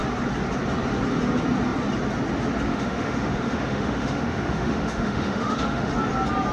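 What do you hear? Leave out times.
Film soundtrack playing from a television: the steady engine and road noise of a car being driven.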